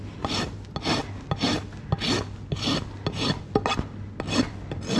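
Coarse side of a steel hoof rasp filing a pony's hoof, in about nine even scraping strokes at roughly two a second with small clicks between them. It is taking a good amount of horn off a high side to level the hoof.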